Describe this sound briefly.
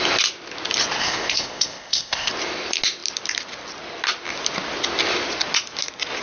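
Irregular sharp clicks and ticks of a thin stainless steel dog tag being flexed and worked by fingers to break out its pre-cut knife blade. The clicks are scattered.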